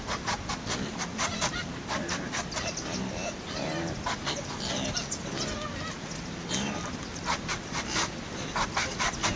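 A knife chopping into a soft banana trunk, quick strokes about three a second, in two runs with a slower stretch in the middle.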